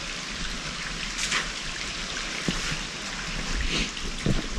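Steady running water of a small canyon stream at the foot of a waterfall, with a few short rustles about one and a half, three and a half and four and a half seconds in.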